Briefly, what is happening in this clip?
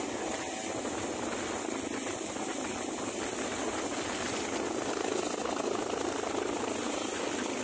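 Airbus H145 helicopter's twin turboshaft engines and rotors running, with a steady high turbine whine over dense rotor and exhaust noise.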